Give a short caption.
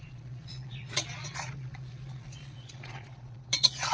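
A metal cooking utensil stirring leafy greens in a metal kadai, knocking and scraping against the pot in irregular clinks.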